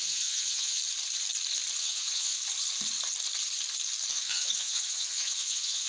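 Freshly added sliced onions sizzling in hot ghee in a stainless steel kadhai, a steady frying hiss. A few brief sharp clicks come through about two-thirds of the way in.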